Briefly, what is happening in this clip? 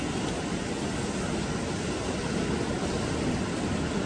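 Sea surf breaking over dark volcanic basalt rocks, a continuous low rumble of waves and churning foam.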